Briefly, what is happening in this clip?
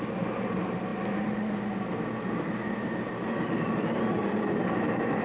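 Tornado wind on an old film soundtrack: a dense, train-like rumble with high whistling tones that glide up and down, growing steadily louder.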